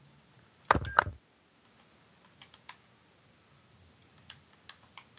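Scattered clicks of a computer keyboard and mouse as cards are picked in the game, with one loud thump a little over half a second in.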